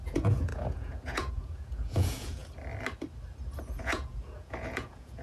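Scattered short plastic clicks and taps, about seven spread over several seconds, from fingers working the sticks and case of a FrSky Taranis radio transmitter, with a brief soft hiss near the middle.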